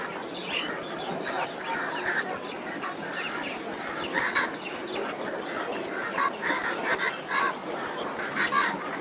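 Crows cawing and squirrels chirping in short, repeated calls, thicker in the second half, over a steady high-pitched hum.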